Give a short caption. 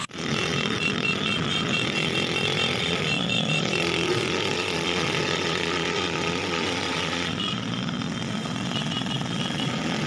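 Many motorcycles riding together in a convoy, engines running and being revved, their pitch rising and falling again and again.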